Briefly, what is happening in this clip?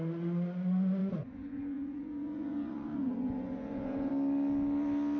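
Rally cars racing past one after another, their engines revving hard. The pitch climbs and drops with each gear change as the cars brake into corners and accelerate out.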